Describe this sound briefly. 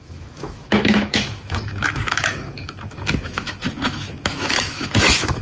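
A plastic binder pocket and paper banknotes being handled: scattered crinkles, rustles and sharp clicks.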